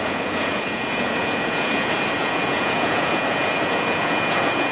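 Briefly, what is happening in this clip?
Union Pacific double-stack container train's loaded well cars rolling past: a steady rumble and rattle of wheels on the rails.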